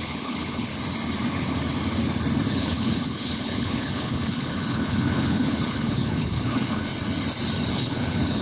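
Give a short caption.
Eurocopter EC135 air-ambulance helicopter running on the ground before lift-off, its twin turbines and turning rotor making a steady high whine over a lower rumble.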